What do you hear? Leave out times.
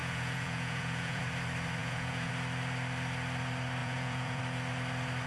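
Cessna Hawk XP II's six-cylinder engine and propeller running steadily in level flight, a constant pitched drone that does not change.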